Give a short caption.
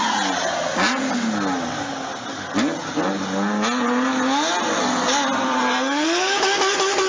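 Engine revved hard while drifting, its pitch climbing and falling again and again, over tyre noise from the sliding wheels.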